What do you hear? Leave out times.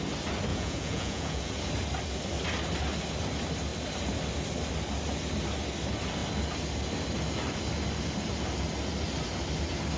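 Inside the cab of Southern 4501, a 2-8-0 steam locomotive, under way: a loud, steady din of the running locomotive, wheels, running gear and steam, with a few faint clicks.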